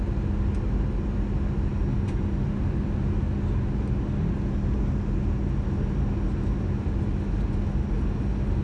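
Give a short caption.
Steady cabin noise of an Airbus A320-214 in flight: the even rumble of airflow and its CFM56 engines.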